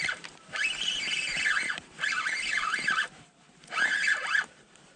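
Spinning reel whirring in short spurts, several times about a second each with brief pauses, as a hooked fish is played and reeled in.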